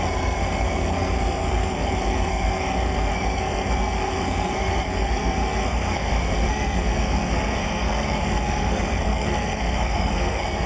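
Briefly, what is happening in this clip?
Light aircraft's engine running at a steady cruise, a constant drone mixed with heavy wind rumble on the camera.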